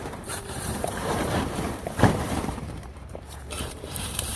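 Dry straw stalks rustling and crackling as gloved hands grab them from a pile and stuff them into a sack, in uneven bursts with a sharper crunch about two seconds in.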